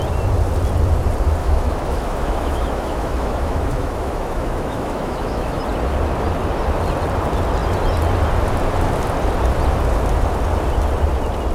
IJkbasis Loenermark - Low Pressure at IJkbasis
Simultaneous geophone and M-S recording on a windy day. The IJkbasis was built in the 1950's
as a triangulation point. The location was chosen because of the stability of the ground. WLD 2021